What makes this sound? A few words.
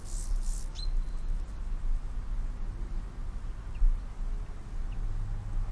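insect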